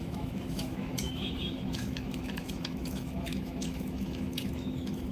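Close-miked eating sounds from eating rice and vegetables by hand: scattered small wet clicks and squishes, over a steady low hum.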